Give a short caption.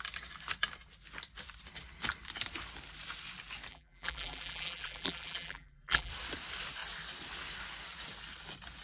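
Crumpled paper rustling and crinkling as hands unfold it and smooth it flat, with a few sharper crackles.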